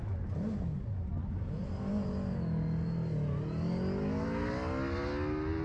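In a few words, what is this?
motorcycle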